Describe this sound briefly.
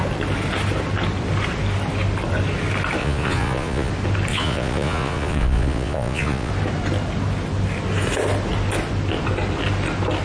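Close-miked chewing and wet mouth sounds of someone eating roast pork by hand, with many short smacks and clicks scattered throughout.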